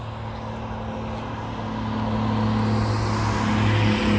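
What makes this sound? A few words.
vehicle engine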